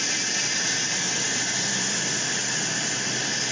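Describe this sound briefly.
Steady background hiss with a constant low hum underneath, unchanging throughout.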